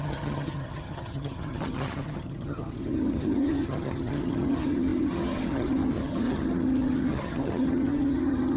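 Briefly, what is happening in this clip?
KTM dirt bike engine racing around a motocross track, its revs climbing and dropping over and over as the rider throttles on and off through the turns and straights, with wind and rushing noise on the helmet camera.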